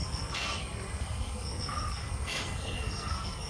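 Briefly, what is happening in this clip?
Outdoor bird calls.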